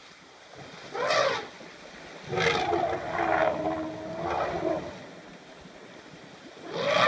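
African elephants calling: a short trumpet about a second in, then a longer wavering call lasting a couple of seconds, then another short trumpet near the end.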